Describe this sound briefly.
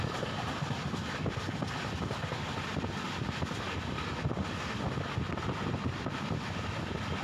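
Train running at speed: a steady, loud, low noise of the moving carriage, mixed with wind buffeting the microphone at the open window. A few faint clicks sound now and then.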